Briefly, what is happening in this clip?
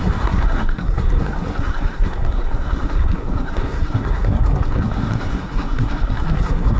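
Kubota single-cylinder diesel engine of a small outrigger boat running steadily under way, a fast, even chugging.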